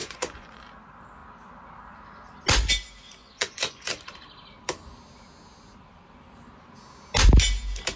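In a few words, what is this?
rifle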